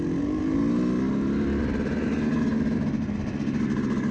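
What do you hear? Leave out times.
Kawasaki KX250 two-stroke dirt bike engine running under way.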